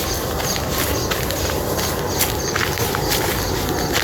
Sound effects > Human sounds and actions
Walking outside 01
I took a walk in an empty park along a thin trail.
crunch, feet, foley, foot, footstep, foot-steps, footsteps, gravel, outside, step, steps, walk, walking